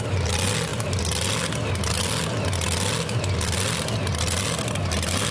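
Modified two-wheel-drive pulling truck's engine idling with a lumpy, loping beat that swells and fades a little under once a second, as it waits hooked to the sled.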